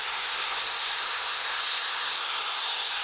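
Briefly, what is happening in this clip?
Angle grinder with a flap disc grinding the edge of a steel sickle blade, a steady high-pitched whine.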